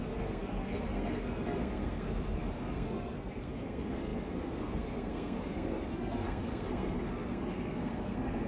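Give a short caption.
Moscow Metro 81-740/741 'Rusich' articulated train heard from inside the car as it pulls away.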